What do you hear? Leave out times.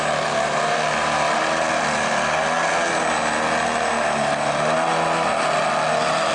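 Radio-controlled aerobatic airplanes flying close together, their engines and propellers rising and falling in pitch over and over as the throttle is worked through hovering and tumbling moves.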